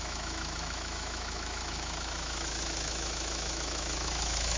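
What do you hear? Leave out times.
Hyundai Santa Fe's CRDi diesel engine idling steadily, heard up close in the open engine bay with the oil filler cap off.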